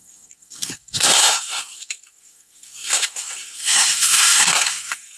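Leaves and forest undergrowth rustling in a few short bursts as plants are brushed and handled, the longest from about three and a half to four and a half seconds in.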